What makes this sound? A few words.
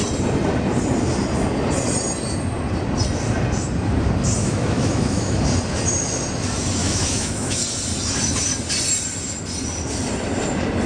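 freight train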